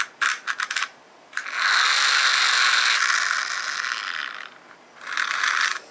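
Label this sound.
toy fan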